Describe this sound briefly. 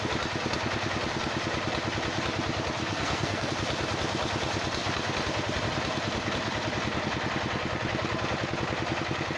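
Engine of a cart-mounted circular-saw rig running steadily while the blade rips a slab of kapok wood into boards.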